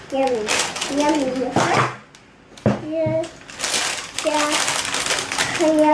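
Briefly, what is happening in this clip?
A young child talking and babbling in short high-pitched phrases, over the clicks and scrapes of a spatula against a plastic mixing bowl as batter is scraped into a paper-lined loaf tin.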